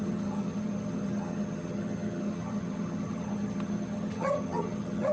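Carpet-cleaning extraction machine running with a steady low hum, with a few short dog-like yelps near the end.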